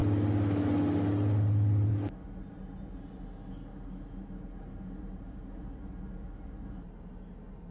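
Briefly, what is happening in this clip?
A ferry's engines drone at a steady low pitch, with rushing wind and sea noise over the top.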